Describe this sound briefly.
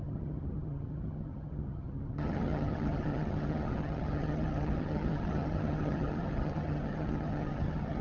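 Wind buffeting the microphone on a car ferry's open deck over the low rumble of the ship's machinery.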